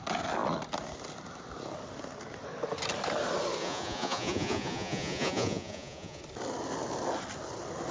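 Skateboard wheels rolling on concrete, with several sharp knocks of the board scattered through.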